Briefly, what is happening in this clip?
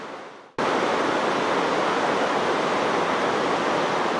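Cheremosh mountain river rushing over rocks in its rapids.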